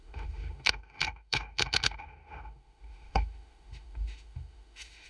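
Handling noise on a paintball marker with a barrel-mounted camera: a run of sharp clicks and knocks, several in quick succession, over cloth rustling.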